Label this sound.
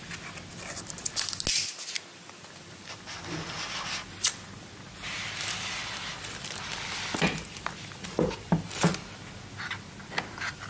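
plastic wrap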